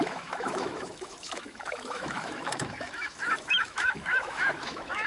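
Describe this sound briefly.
Birds calling.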